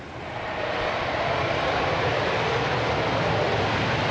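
Lockheed Martin F-35A Lightning II's single Pratt & Whitney F135 turbofan running up as the jet starts its takeoff roll: the jet noise swells over about the first second, then holds steady and loud.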